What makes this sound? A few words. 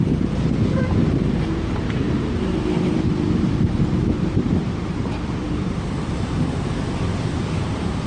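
traffic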